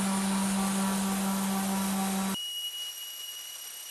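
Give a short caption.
Random orbital sander running on a cast iron table saw top: a steady low hum under the hiss of the pad on the metal.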